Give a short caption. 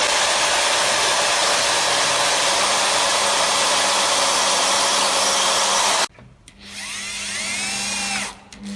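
Corded electric drill running steadily at full speed against a mortise lock's brass faceplate in a wooden door.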